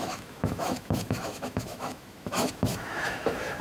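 Chalk writing on a blackboard: a few sharp taps and short scratching strokes as a word is chalked.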